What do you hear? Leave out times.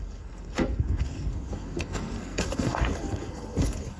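Car keys jingling and footsteps on gravel.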